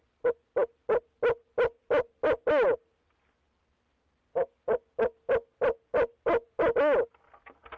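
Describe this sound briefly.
Male barred owl hooting close to the microphone.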